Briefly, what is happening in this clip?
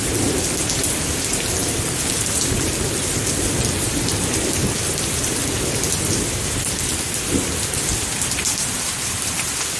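Steady heavy rain with rolling thunder.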